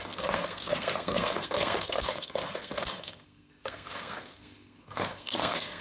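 Wire hand whisk beating thick martabak batter in a bowl: fast, rattly clicking and scraping of the wires against the bowl and through the batter. It breaks off briefly about three and a half seconds in, then picks up again.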